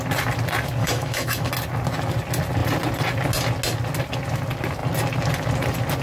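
Metal spatula clicking and scraping against a frying pan while stirring crabs in a simmering coconut-milk sauce, in sharp irregular taps of a few per second, over a steady low hum.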